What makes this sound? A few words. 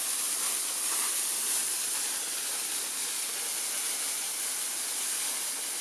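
running water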